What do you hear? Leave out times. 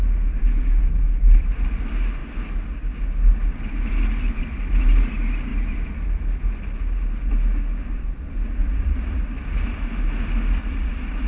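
Toyota Land Cruiser driving over desert sand dunes.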